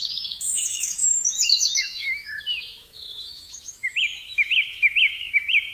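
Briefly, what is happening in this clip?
Songbirds singing, faint: quick repeated trills and whistled phrases following one another without a break.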